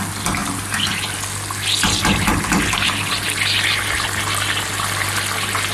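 Thick achar gosht gravy bubbling in a karahi on a gas burner, with many small pops and spits. It gets louder about one and a half seconds in, over a steady low hum.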